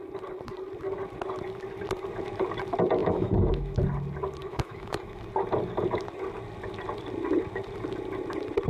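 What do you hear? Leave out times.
Water sloshing and gurgling around work boots moving in a water-filled tub, heard underwater. Under it runs a steady hum, with scattered clicks and a few dull thumps.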